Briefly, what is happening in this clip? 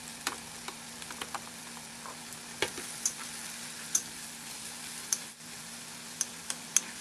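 Chicken and sliced onion being stir-fried in a wok, a steady low sizzle with irregular light clicks and taps of a wooden spatula against the pan as the food is turned. A steady low hum runs underneath.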